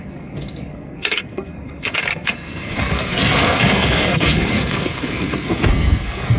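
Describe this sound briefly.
Two-litre bottle of cola erupting in a foaming geyser: a few knocks and clicks of the bottle being handled.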